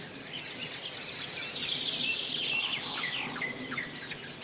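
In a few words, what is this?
bird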